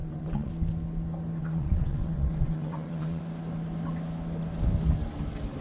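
Wind buffeting the microphone over the steady hum of a boat engine, which drops slightly in pitch about five seconds in, with a few faint small clicks.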